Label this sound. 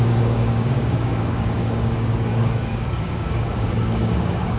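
vehicle engine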